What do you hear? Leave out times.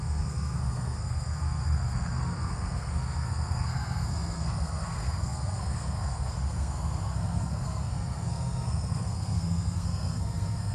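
2003 Mercedes-Benz SL500's V8 idling steadily, a low exhaust rumble. Insects chirp steadily high above it.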